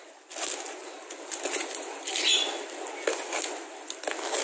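Utility knife blade cutting through a plastic mailer package's wrapping: a faint scratchy hiss with scattered small clicks and crinkles.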